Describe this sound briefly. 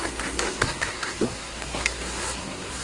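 Paintbrush mixing thick enamel paint in a clear plastic blister tray.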